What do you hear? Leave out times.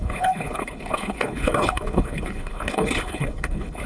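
Water splashing and slapping against the hull of a small Minifish-type sailing dinghy under way, with irregular knocks and wind rumble on the deck-mounted microphone.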